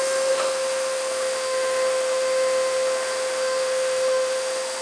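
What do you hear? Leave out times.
Bissell upright vacuum cleaner running on a carpet mat with a steady motor whine, broken by a few faint ticks.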